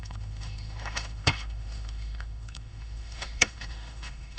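Two sharp knocks of a serving utensil against a cooking vessel as cooked prawns are scooped out, the second louder, with a few fainter ticks between.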